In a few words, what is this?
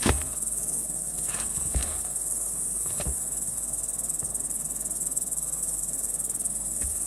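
cricket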